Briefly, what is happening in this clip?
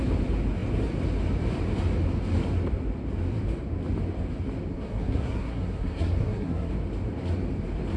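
R160 subway train running steadily, heard from on board: a loud, continuous low rumble with irregular clicks as the wheels pass over rail joints.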